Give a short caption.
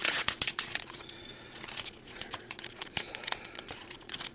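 Foil wrapper of an Upper Deck Stature hockey card pack crinkling and tearing as it is opened by hand.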